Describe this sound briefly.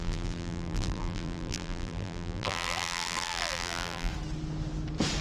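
Husqvarna T536LIXP battery top-handle chainsaw cutting through small leafy branches in two short bursts. Each time the motor spins up, holds briefly and winds down.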